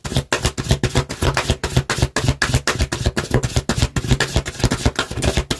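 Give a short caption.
A deck of cards being shuffled by hand.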